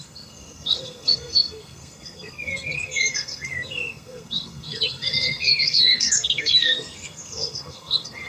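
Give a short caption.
Songbirds singing at dusk: scattered chirps and short phrases throughout.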